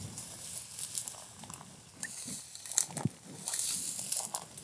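Footsteps crunching through tall dry grass, with irregular crackling and rustling as stems brush against legs and clothing.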